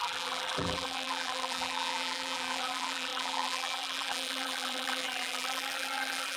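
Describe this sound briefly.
Electric woodworking power tool running with a steady high whine over a hissing, rasping noise.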